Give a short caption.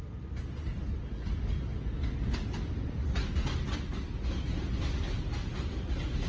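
An R142 New York City subway train pulls into an elevated station: a deep wheel rumble on the steel el structure, with a steady run of rail-joint clicks.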